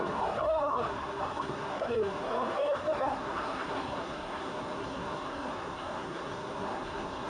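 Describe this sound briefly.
Shouts and calls from players on an outdoor football pitch, heard at a distance over a steady rushing background noise.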